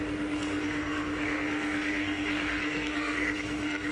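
A machine running steadily: a constant droning hum at one pitch over a dense, even rushing noise.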